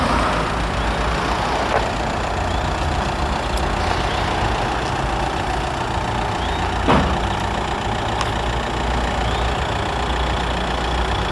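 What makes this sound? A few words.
car engine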